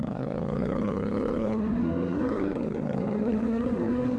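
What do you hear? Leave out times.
Honda Magna motorcycle's V4 engine accelerating through the gears.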